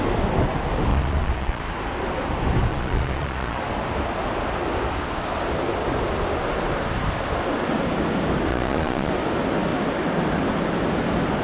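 Lower Yosemite Fall: a steady rush of falling water, with wind gusting on the microphone.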